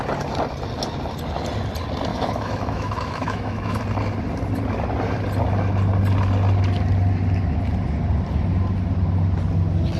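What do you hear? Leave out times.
Plastic wheels of a toy bubble lawnmower clicking and rattling over a concrete sidewalk as it is pushed.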